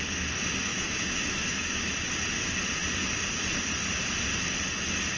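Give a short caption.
Steady wind and road noise of a car driving at speed along a two-lane highway, an unbroken rushing sound with a high hiss on top.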